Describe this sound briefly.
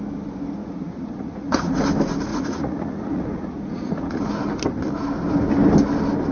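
Paintbrush working oil paint on the palette and canvas.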